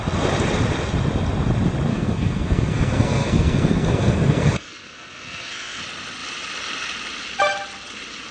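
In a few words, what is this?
wind and waves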